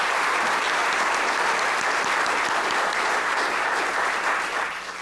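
Audience applauding, a dense steady clapping with a few sharper individual claps, fading near the end.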